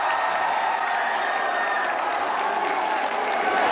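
Audience applauding, a steady patter of many hands clapping with crowd noise under it.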